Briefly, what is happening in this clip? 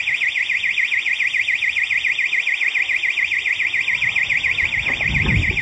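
Intruder alarm sounder going off: a loud, high-pitched tone warbling rapidly up and down, starting abruptly and holding steady.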